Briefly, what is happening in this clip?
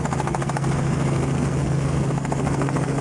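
Helicopter in flight, heard from inside the cabin: steady rotor and engine noise with a fast, even chopping pulse over a strong low hum.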